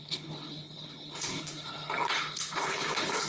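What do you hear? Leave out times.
Wiring harness connectors in an electric scooter's deck being handled and unplugged: plastic plugs clicking, with a few sharp clicks, and wires and plastic rustling, over a steady low hum.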